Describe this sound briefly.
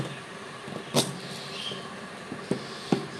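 Black sugarcane being peeled by hand and bitten: the rind gives several sharp cracks and snaps as strips are torn off and a piece is bitten.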